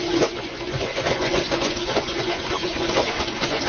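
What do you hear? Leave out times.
Clothes being washed by hand in a concrete laundry sink: a soapy garment scrubbed with bar soap against the ridged washboard, with wet rubbing and slapping and splashing water.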